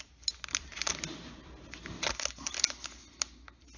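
Foil trading-card pack wrappers crinkling in the hands as they are handled, a string of small crackles and clicks.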